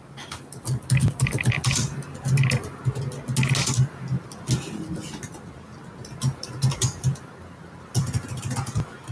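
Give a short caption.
Typing on a computer keyboard: quick runs of keystrokes with pauses between them.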